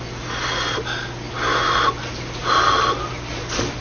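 A person breathing noisily through the nose in three short, wheezy puffs about a second apart while eating a spoonful of cream, with a faint click near the end.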